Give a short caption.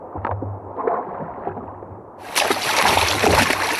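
Water sloshing and gurgling against a jet ski's hull.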